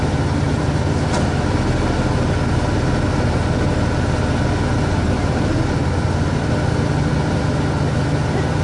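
An engine idling steadily, with a single sharp click about one and a half seconds in.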